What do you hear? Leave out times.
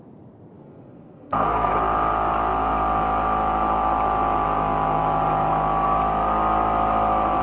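A boat's engine running steadily.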